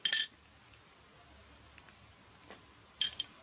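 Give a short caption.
Glass ornament clinking and knocking as a sun conure pecks at it with its beak and pulls out beads: several sharp clinks and taps, spaced irregularly.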